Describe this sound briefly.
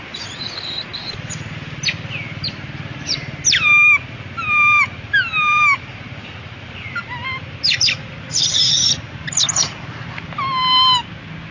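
Baby long-tailed macaque giving repeated high, shrill calls that each drop in pitch, coming in clusters of several with pauses between, mixed with a few short harsh noisy sounds.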